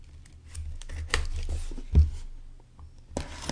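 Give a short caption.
Plastic shrink wrap on a trading-card box being slit with a folding knife and torn off.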